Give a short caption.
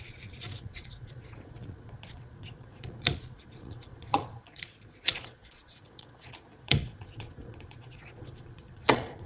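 N-scale snap-switch turnout machine firing from a capacitor discharge, with the controller's pushbutton being pressed.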